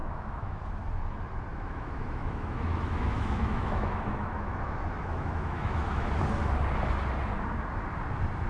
A dense trafic on the local highway, called N25.